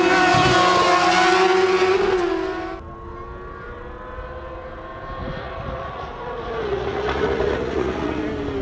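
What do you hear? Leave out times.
Motorcycle engines running at high revs on the race track.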